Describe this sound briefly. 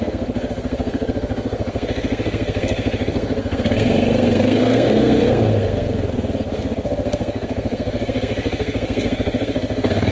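Kymco MXU 500 quad's single-cylinder engine running under way.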